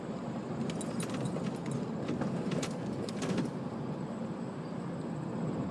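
Car driving along, with steady road and engine noise heard from inside the cabin, and a few light clicks between about a half and three and a half seconds in.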